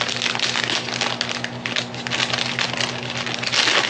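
Paper packaging rustling and crinkling as a small paper gift bag is handled and opened, with a louder burst of crinkling near the end.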